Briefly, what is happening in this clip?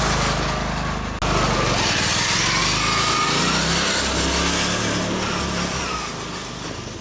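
John Deere L100 riding lawn mower engine running hard with its governor removed as the mower is driven fast in fourth gear.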